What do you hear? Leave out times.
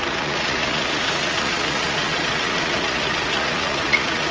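Engines of queued motor vehicles idling steadily.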